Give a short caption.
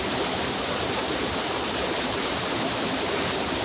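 Steady rush of a small waterfall pouring into a rocky pool.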